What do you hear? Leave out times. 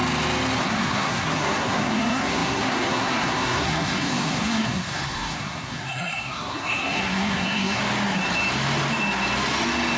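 Crane Carrier McNeilus rear-loader garbage truck's diesel engine running and changing pitch as the truck manoeuvres.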